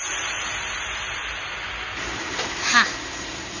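A steady rushing hiss over a low rumble, machinery noise that sets in just after the start and runs on. A short rising voice-like sound comes about three seconds in.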